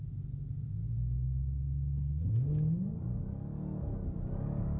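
Supercharged 6.2-litre V8 of a 2016 Dodge Challenger Hellcat, heard from inside the cabin on a 0-60 mph run: engine held at a steady speed, then about two and a half seconds in the revs climb fast as it launches and pulls hard at full throttle.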